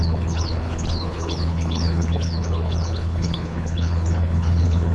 Poznan, balcony - sightseeing plane
engine rumble of a sightseeing plane making a circle over Sobieskiego housing district.
Poznan, Poland, 14 June 2015